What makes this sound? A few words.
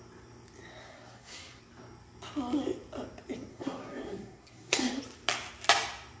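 duct tape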